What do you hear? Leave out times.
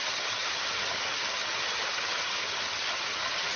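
Ground-level splash-pad fountain jets spraying water up and splashing onto the wet pavement, a steady rushing hiss.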